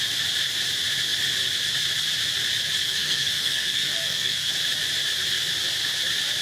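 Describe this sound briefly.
A steady, high-pitched insect chorus, droning without a break.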